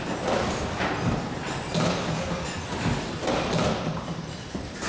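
Duckpin bowling alley din: balls rolling on the wooden lanes as a steady rumble, broken by about four sharp thuds and clatters of balls striking pins and the lane ends.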